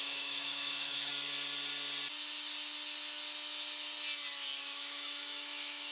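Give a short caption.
Benchtop jointer-planer running steadily.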